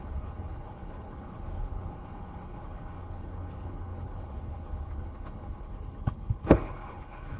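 Steady low rumble of road and engine noise heard from inside a moving car, with two light knocks and then a single sharp bang nearly six and a half seconds in.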